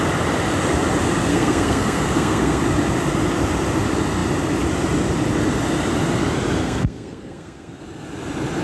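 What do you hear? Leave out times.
Rough surf breaking on a pebbly beach with wind buffeting the microphone: a steady rushing roar.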